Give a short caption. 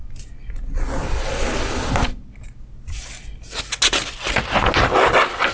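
A sheet of paper being folded and creased by hand, in irregular bursts of rustling and crinkling with short pauses.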